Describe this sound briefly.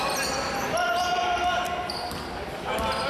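A basketball being dribbled on a hardwood court, with players' voices calling out, in a large sports hall.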